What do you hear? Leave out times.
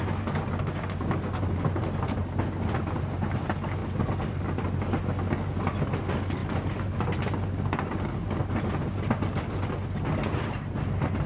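Vehicle engine running as the tyres roll over the wooden plank deck of a suspension bridge, with a steady clatter of knocks from the loose boards.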